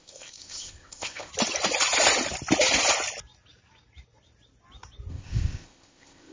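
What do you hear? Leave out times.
Shallow muddy water splashing and sloshing in short, irregular bursts.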